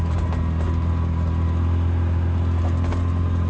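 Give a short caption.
BigHorn 550 side-by-side UTV running.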